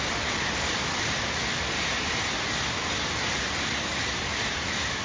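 Shinkansen bullet train passing through a station at speed without stopping: a loud, steady rush of air and wheel noise that fades away near the end.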